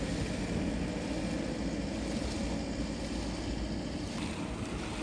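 Wind buffeting the microphone as a steady low rumbling rush, over the wash of floodwater.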